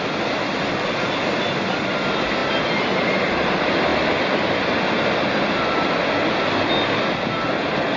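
River water rushing through a weir and churning in the foaming pool below it: a loud, steady rush.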